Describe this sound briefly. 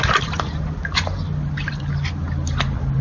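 Water splashing and sloshing in a shallow paddling pool as a beagle puppy's paws scramble at the rim, with scattered short splashes and drips over a steady low hum.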